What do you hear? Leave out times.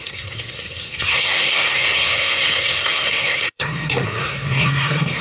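Whole spices and chillies sizzling in hot oil in a pressure cooker.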